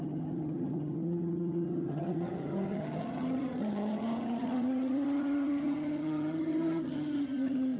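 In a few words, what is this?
race car engine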